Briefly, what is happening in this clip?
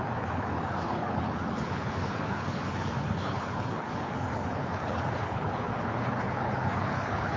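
Steady outdoor airport background noise: a continuous rumble and hum of engines and vehicles.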